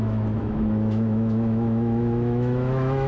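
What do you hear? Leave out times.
Nissan Silvia S15 race car's engine on a hard lap.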